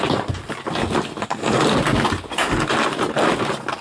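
Plastic bags rustling and crinkling steadily as shoes are pulled out of them and handled.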